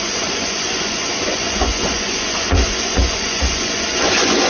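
Ninja Foodi pressure cooker hissing steadily as pressure builds, with a few soft low thumps midway. About four seconds in, its valve lets out a louder, pulsing hiss of steam.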